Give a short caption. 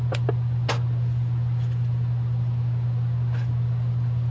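Eggs being cracked on the rim of a nonstick frying pan.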